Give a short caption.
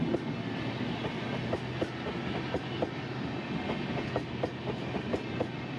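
LHB passenger coaches of an express train rolling past close by, their wheels clattering over the rail joints in a steady stream of clicks over a continuous rumble.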